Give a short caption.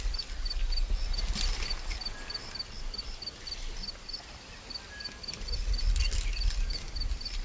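African elephant feeding in an acacia thorn bush: crackling and rustling of branches as its trunk pulls and strips them, with a few low rumbling swells.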